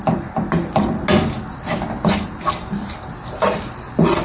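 Wooden spatula stirring and scraping a thick tomato-onion masala around a nonstick kadai, in about eight short, irregular strokes. The masala is being fried until the oil separates.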